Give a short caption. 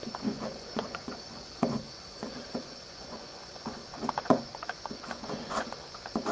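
Pen writing on paper: irregular short scratches and taps of the tip as answers are written out, over a steady faint hiss.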